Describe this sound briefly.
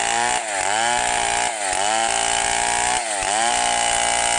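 Petrol chainsaw ripping lengthwise through a log to cut planks.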